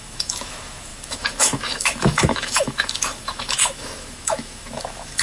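A person chewing food close to the microphone: faint, irregular mouth clicks and small crunches.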